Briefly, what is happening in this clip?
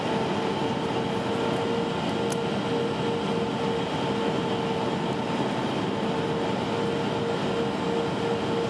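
Cabin noise inside a Boeing 737-500 in flight on approach: the steady roar of airflow and its CFM56 turbofan engines.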